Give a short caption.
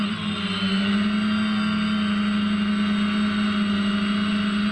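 Quadcopter drone's electric motors and propellers heard up close from the drone's own camera, a loud steady whine.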